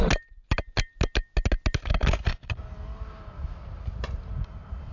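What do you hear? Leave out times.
A model plane's motor and propeller whine loudly at a steady pitch.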